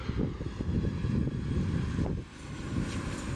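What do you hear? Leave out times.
Airbus A340-300's four jet engines heard as a low rumble while the airliner moves along the runway.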